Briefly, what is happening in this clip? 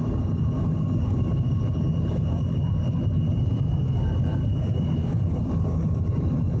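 Jet airliner cabin noise during the landing approach.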